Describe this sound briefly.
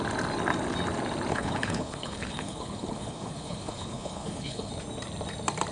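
Coffee poured into a drinking glass.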